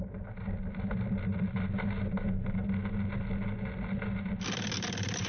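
Sailboat's inboard engine running steadily at low revs in slow reverse while anchor chain is paid out, a steady drone. Most of the time it is muffled, with no high end, and it becomes clearer and fuller about four and a half seconds in.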